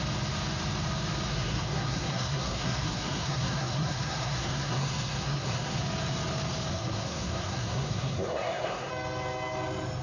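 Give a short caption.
A loaded coal train led by a BNSF "Heritage II" EMD SD70MAC diesel locomotive approaches, its engines running louder as it nears.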